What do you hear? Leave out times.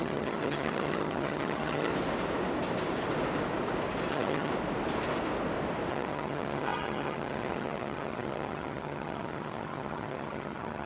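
New York City Subway 1 train running on elevated steel track: a steady noise of wheels and cars passing.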